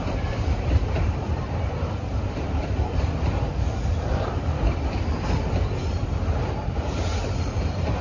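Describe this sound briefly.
Freight train of loaded coal gondola wagons rolling past close by: a steady heavy rumble of steel wheels on the rails, with some wheel squeal.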